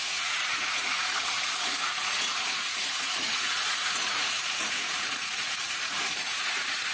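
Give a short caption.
Chicken pieces, fried potatoes and spice paste sizzling steadily in hot oil in a very hot kadai, at the stage where the meat is sautéed in its masala.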